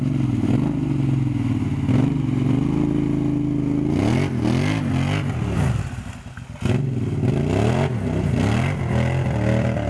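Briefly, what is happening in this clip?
Kawasaki Brute Force 750 quad's V-twin engine with an aftermarket exhaust, revving up and down over and over as the quad works through mud.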